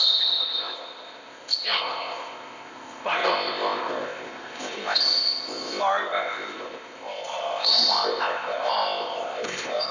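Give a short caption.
Indistinct voices echoing in a gymnasium during a basketball game, with short high squeaks of sneakers on the court and basketball bounces.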